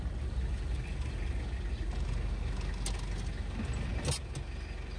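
Steady low rumble of a running motor vehicle engine, with a couple of sharp clicks about three and four seconds in.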